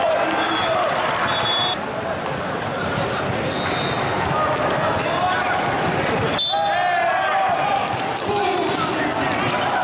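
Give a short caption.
Busy volleyball hall din: many voices of players and spectators from several courts, with volleyballs being hit and bouncing and short high sneaker squeaks on the courts, all echoing in a large hall.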